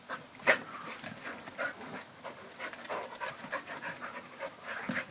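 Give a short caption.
Two dogs play-wrestling, heard faintly.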